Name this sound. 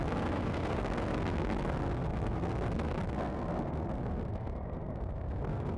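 wind noise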